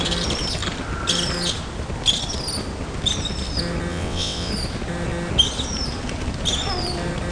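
A small songbird singing, repeating a short high, twittering phrase about once a second.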